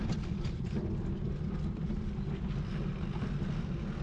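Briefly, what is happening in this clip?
Mountain bike ridden along a dirt forest trail: a steady rumble of tyres on the ground, with scattered clicks, knocks and rattles as the bike goes over bumps.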